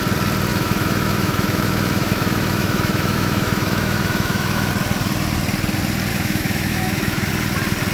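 Small petrol engine driving a portable water pump, running steadily at a constant speed, with muddy water gushing out of the discharge pipe.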